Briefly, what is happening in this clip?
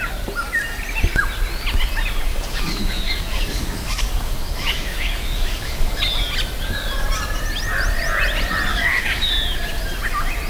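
A dense chorus of many overlapping animal calls: short high squeaks, chirps and chattering.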